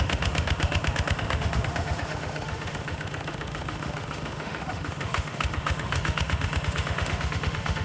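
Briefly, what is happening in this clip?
Single-cylinder diesel engine of a two-wheel walking tractor running steadily under load while ploughing, its rapid firing beats unbroken.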